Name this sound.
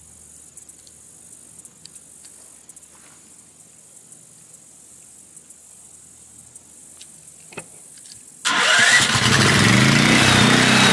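generator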